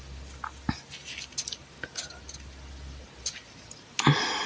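Spoon faintly scraping and clicking against a mixing bowl while stirring mayonnaise-based coleslaw dressing, with a short, louder rustle about three and a half seconds in.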